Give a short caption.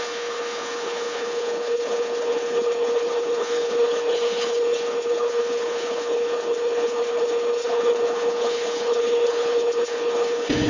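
A CNC router spindle running at a steady pitch as the bit cuts through melamine sheet, under the steady rush of the dust extraction.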